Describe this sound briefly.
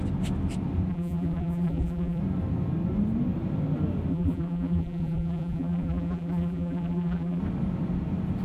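Diesel engines of a Cat 336 excavator and a McCloskey screening plant running steadily.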